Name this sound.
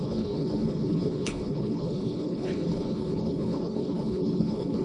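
necklace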